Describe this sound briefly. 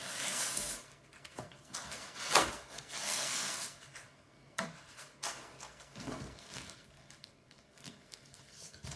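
Cardboard packaging and packing inserts being handled as a large shipping box is unpacked.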